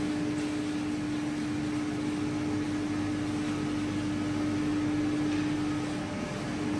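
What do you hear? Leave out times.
Machinery of a wood pellet production line running steadily: motors, a pellet mill and conveyors making a constant din with a steady hum over it that drops out briefly a few times.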